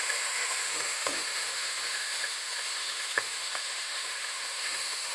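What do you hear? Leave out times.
Salted, turmeric-coloured pieces of rohu fish frying in hot oil in a metal karahi, with a steady sizzle. A metal spatula turning the pieces gives a few sharp clicks and scrapes against the pan.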